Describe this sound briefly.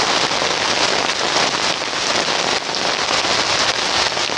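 Heavy rain falling steadily, a dense hiss of drops hitting the tarp and tent fly overhead and the gravel campsite.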